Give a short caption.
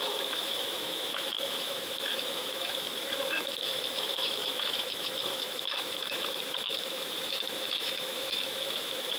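Underwater sound picked up through a fishing camera's housing on the line: a steady high whine and a lower hum.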